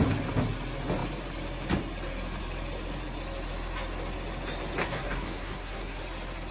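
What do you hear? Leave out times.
Side-loader garbage truck's diesel engine idling steadily while its automated arm grabs, lifts and tips wheelie bins into the hopper, with several bursts of clattering and thuds as bins are emptied.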